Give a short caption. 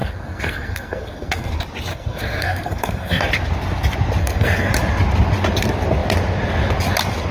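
Pickleball play: sharp pops of paddles striking the plastic ball and the ball bouncing on the hard court, about half a dozen at uneven intervals, over a low steady rumble.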